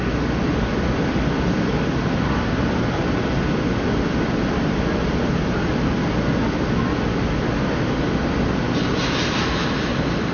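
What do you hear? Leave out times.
Long Island Rail Road M3 electric multiple-unit train standing at the platform with its doors open, its onboard equipment running with a steady, loud drone.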